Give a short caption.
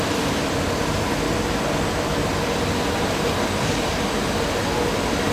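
Steady hum and air-handling noise from a Singapore MRT train standing at a station platform with its doors open, with no announcement or chime.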